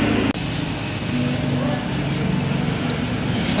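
Steady low motor hum that breaks off suddenly about half a second in, followed by a fainter, even background noise of what sounds like passing traffic.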